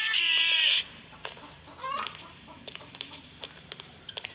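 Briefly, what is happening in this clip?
Several children's voices crying out together in awe, in two long exclamations that fall in pitch.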